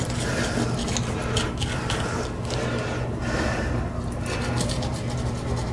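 Knife cutting a fillet from a whole mangrove snapper on a plastic cutting board: soft, irregular scratching with small clicks as the blade works through the scaled skin and flesh. A low steady hum runs underneath.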